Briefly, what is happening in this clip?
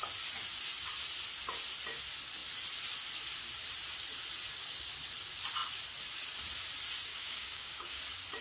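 Chopped onions sizzling in hot oil in a pan.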